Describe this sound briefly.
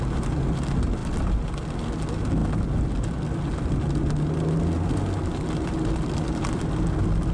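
Steady low rumble of a car driving on wet streets in the rain, heard from inside the cabin.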